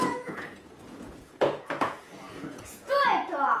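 Metal tube frame of a folding bathtub knocking and clinking a few times as it is handled, about one and a half seconds in and again near the end, among children's voices.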